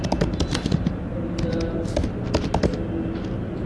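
Typing on a computer keyboard: quick runs of keystrokes through the first second and again from a little before halfway, with a short pause between.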